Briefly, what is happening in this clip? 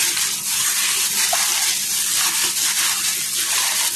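Raw chicken pieces being tossed by hand with dry seasoning in a glass bowl: irregular wet squelches and slaps of meat against meat and glass, over a faint steady hum.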